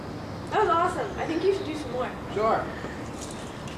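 A person's voice in a few short, unworded vocal sounds, about a second in and again near three seconds, over steady outdoor background noise.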